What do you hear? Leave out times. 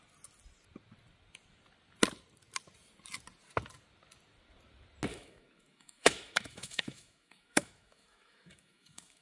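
Axe splitting hard seasoned firewood on a stump.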